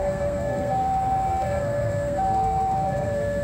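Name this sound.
level crossing alarm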